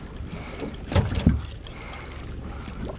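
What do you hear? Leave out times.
Small boat drifting, with water slapping against the hull over a low wind rumble, and a few scattered knocks.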